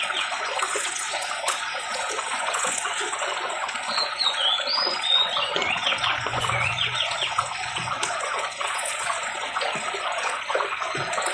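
Fish curry simmering and bubbling in a steel pan over a gas burner. A bird chirps a short phrase twice.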